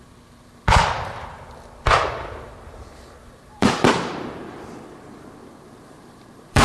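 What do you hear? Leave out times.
Aerial firework shells bursting.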